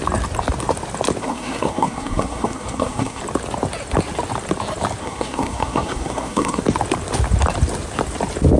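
Horses' hooves walking on a dirt trail: an irregular clip-clop of several horses at a walk. About eight seconds in, a louder low rushing noise sets in over the hoofbeats.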